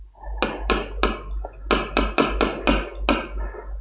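A pen tip tapping and clicking on a hard writing surface as it writes: about ten short, sharp ticks, roughly three a second.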